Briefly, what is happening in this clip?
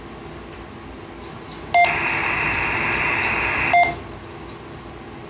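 Front-panel key beeps from a Motorola Micom HF radio: four short, identical beeps as its soft keys are pressed.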